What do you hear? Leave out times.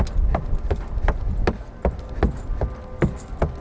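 Footsteps on wooden dock boards and wooden steps.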